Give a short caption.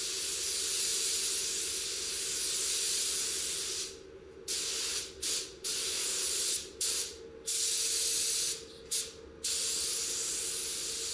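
Compressed-air spray gun hissing as clear coat is laid onto a car roof in passes.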